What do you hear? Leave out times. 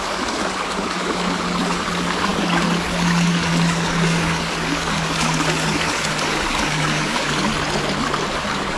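Shallow creek flowing over gravel and around logs: a steady rush of running water. Under it a low hum steps slowly down in pitch.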